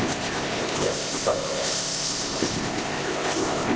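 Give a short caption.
Semi-automatic aerosol can production line running: continuous, dense clatter of the machinery over a steady hum, with a few brief louder swells.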